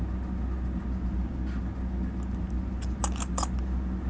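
Silver Franklin half dollars clinking against each other in the fingers: a quick run of about four light metallic clicks about three seconds in, over a steady low hum.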